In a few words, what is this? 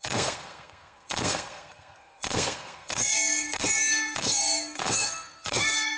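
gunshots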